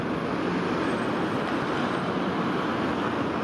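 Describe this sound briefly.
V3A-2S-93 tram running on street track amid city traffic noise.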